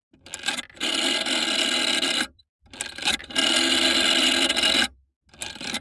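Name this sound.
telephone bell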